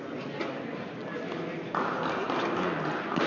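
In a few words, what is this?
hammer throw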